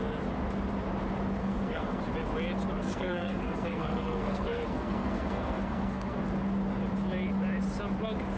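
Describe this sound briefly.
Loud, steady machinery drone with a constant low hum, unbroken throughout, with scattered small clicks and taps of metal parts being handled.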